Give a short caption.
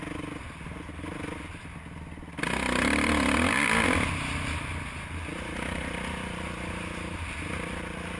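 Off-road dirt bike engine heard from on board, revving up and dropping off again and again as the rider works the throttle over a rough trail, with rattling from the bike.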